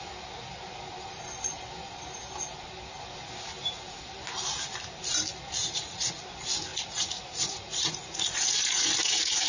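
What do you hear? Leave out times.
Kitchen utensils clinking and tapping on dishes.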